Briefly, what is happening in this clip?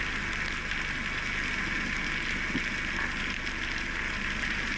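Underwater ambience picked up by a diving camera: a steady hiss flecked with many small clicks.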